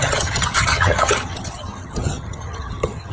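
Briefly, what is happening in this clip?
Bathwater sloshing and splashing in a washbasin as hands lather and rinse a baby monkey, an irregular, continual wet swishing.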